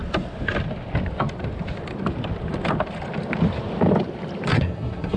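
Scattered small clicks and knocks of gear being handled aboard a fishing kayak, over steady wind and water noise, with a louder knock about four seconds in and another shortly after.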